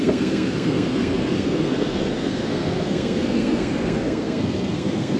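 Steady rushing of a fast-flowing stream, an even noise without pitch.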